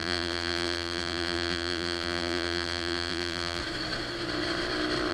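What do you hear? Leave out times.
Motorcycle riding at a steady cruising speed: an even engine hum mixed with wind and road noise, with no change in pace.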